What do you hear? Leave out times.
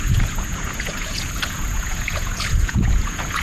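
Canoe paddle strokes: the blade dipping and pulling through calm water, with water dripping and splashing off it and the hull's wake hissing along the sides.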